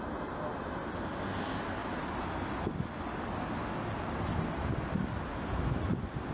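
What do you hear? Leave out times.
Buses and road traffic running past.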